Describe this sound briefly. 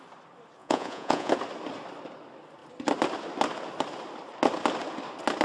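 Fireworks display.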